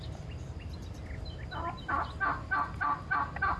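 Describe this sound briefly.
Farmyard poultry calling.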